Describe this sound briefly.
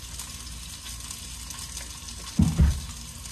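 Food sizzling as it fries in a pan, with a steady hiss.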